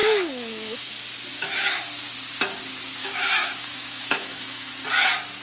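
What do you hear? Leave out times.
Burger patties and hot dogs sizzling on a Blackstone flat-top griddle over a steady low hum.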